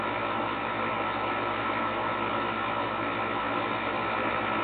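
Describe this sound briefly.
Steady hiss and low hum with a faint constant high tone, unchanging throughout, as picked up by a security camera's microphone.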